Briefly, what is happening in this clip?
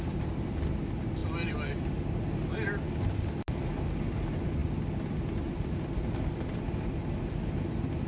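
Semi-truck cab interior at highway cruising speed: the diesel engine and tyre and road noise make a steady low drone with a few level engine tones.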